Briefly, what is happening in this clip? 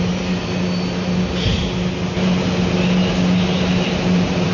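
A steady low motor hum, even and unchanging, as from a running fan or air-conditioning unit.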